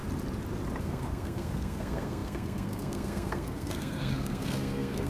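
Clumps of fresh sea grapes (latok) being handled by hand and piled onto a wooden board: a steady wet rustling with many small crackling ticks from the bead-like fronds.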